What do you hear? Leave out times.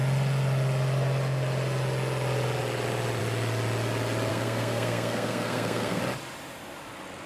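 John Deere tractor engine working hard under load, pulling a sled, its pitch sinking slowly as the sled's weight drags it down.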